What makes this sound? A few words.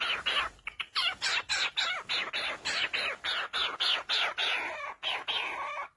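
cockatiel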